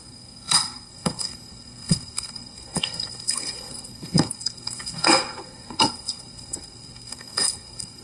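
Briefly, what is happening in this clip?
Orange Flarp noise putty squeezed in the hand, giving a string of short, separate squelches.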